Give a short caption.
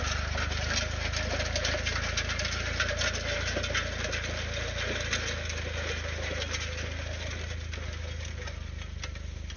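Tractor engine running steadily at low speed while towing an Allis Chalmers 11B disc harrow.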